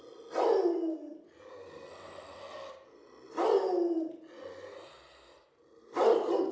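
Rottweiler x German Shepherd dog giving an aggressive growl, broken by three loud barks that each drop in pitch, about three seconds apart. The sound cuts off suddenly near the end.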